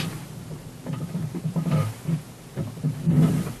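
A man's low voice, faint and in short broken snatches without clear words.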